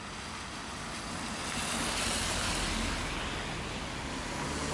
Sound effects > Vehicles
A car passing by from distance on Lindforsinkatu 2 road, Hervanta aera. Recorded in November's afternoon with iphone 15 pro max. Road is wet.